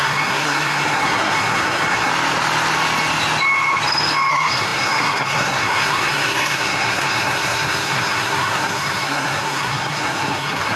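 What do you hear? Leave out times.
Motor vehicle engine running steadily while riding along a road, with wind and road noise.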